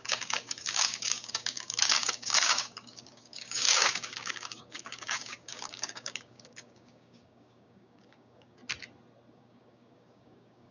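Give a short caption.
A pack of baseball cards being torn open.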